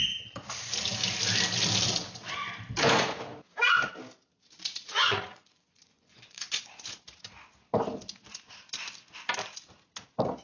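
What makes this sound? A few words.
kitchen tap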